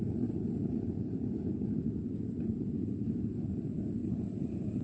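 Steady low rumbling background noise with no distinct events, and a faint click near the end.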